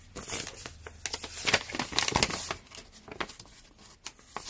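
Small plastic bags of diamond-painting drills crinkling and a paper sheet rustling as they are handled, in short irregular rustles.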